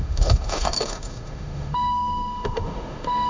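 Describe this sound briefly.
Ignition keys jangling and rattling on their ring as hands work under the steering column.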